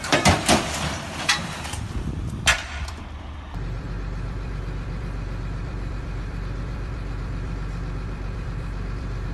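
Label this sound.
engine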